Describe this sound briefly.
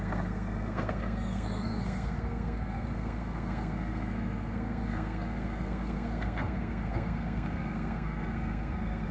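Diesel engine of a JCB 3DX Eco backhoe loader running steadily while its backhoe arm digs a trench, with a few faint knocks.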